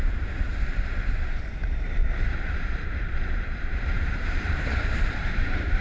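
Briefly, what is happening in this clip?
Wind rushing over a GoPro action camera with steady scraping over packed snow during a fast run down a groomed ski slope.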